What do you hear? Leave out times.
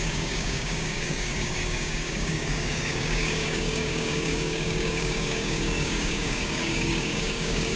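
Steady engine drone with road noise, heard from inside a car cabin while it is towed behind a motorcycle-sidecar tricycle.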